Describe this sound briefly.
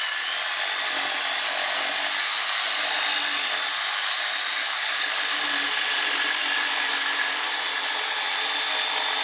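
DeWalt corded jigsaw with a spider blade cutting along the edge of a 2x6 tabletop at an angle. The saw runs steadily, its pitch dipping and recovering several times as the blade bites harder into the wood.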